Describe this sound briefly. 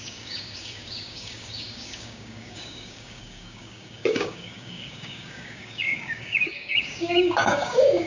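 Oil sizzling in a wok as green chillies and spices fry, with birds chirping in short runs around it and a few knocks of a spatula against the pan.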